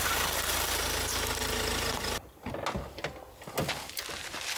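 Mahindra Scorpio SUV driving up, its engine and tyres running steadily; this cuts off sharply about two and a half seconds in. Then a few sharp clicks and knocks as its door is opened and someone steps out onto gravel.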